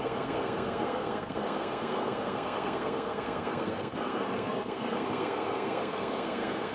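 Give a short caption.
A few light clicks and clinks of metal being handled.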